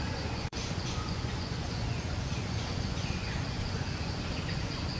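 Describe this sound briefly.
Insects trilling steadily in a high, rapidly pulsing tone over a constant low background rumble, with scattered faint chirps.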